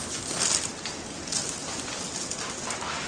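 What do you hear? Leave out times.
Scattered soft rustling and crinkling.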